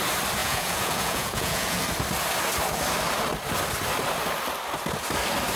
Snowy Pushing
moving, pushing, push, snow